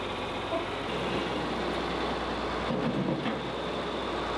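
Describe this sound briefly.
Farm tractor engine running steadily.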